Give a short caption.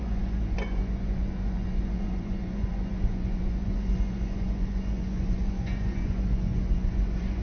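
A steady machine drone with a constant low hum runs throughout.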